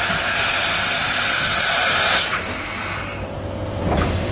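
Automatic tool change on a Mazak Integrex 35 mill-turn machine. A steady hiss of compressed air cuts off about halfway through, followed by low mechanical rumbling and a couple of knocks as the tool changer moves.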